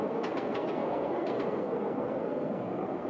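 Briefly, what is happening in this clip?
A steam-hauled train of coaches running past: a steady rumble.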